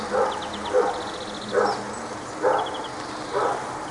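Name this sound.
dog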